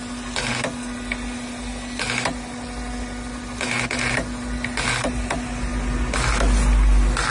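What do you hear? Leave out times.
The built-in printer of a VAG 1551 diagnostic tester printing its help text line by line.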